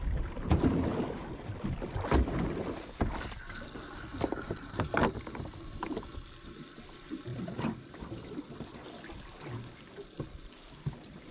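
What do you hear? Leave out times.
Water slapping against the hull of a small boat drifting at sea.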